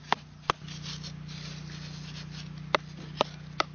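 Sticks scraping and digging in sandy dirt, with sharp taps in two runs a few tenths of a second apart. A steady low hum runs underneath.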